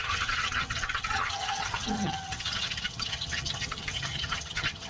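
Hot cooking oil sizzling in a wok as a block of tofu goes in to fry: a steady sizzle thick with crackling spatter.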